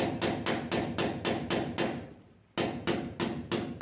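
Hand hammer striking a thin rod held as a punch against the end of a transfer pump, knocking a small stuck part out of it. Quick even blows, about four a second, each with a brief ring, with a pause of most of a second midway before the hammering resumes.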